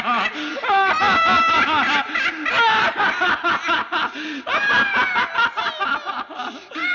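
A person laughing in quick, repeated bursts, trailing off in a long falling vocal slide near the end.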